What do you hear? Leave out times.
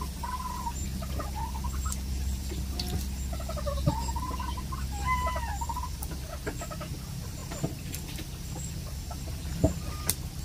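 Chickens clucking faintly in short, scattered calls over a low steady hum.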